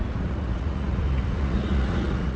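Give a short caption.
City street traffic noise, a steady low hum of passing vehicles.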